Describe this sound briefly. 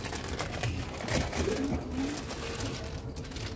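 A red and gold tinsel-trimmed cloth rustling and crinkling as it is handled and draped over a decorated palanquin shrine, in many quick, irregular crackles.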